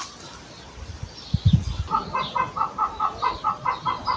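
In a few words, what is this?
chicken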